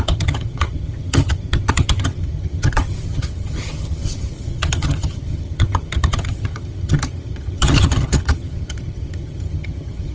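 Computer keyboard being typed on: short, irregular runs of keystrokes with pauses between them, the loudest run about seven and a half seconds in.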